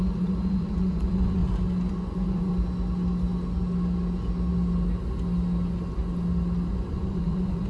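Cabin noise inside a Boeing 717-200 with its engines running: a steady low rumble and a droning hum that wavers in strength in the second half.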